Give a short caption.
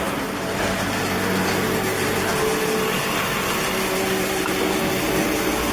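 A model train running along the track: a steady mechanical hum of the locomotive's motor and the rolling noise of the wheels on the rails.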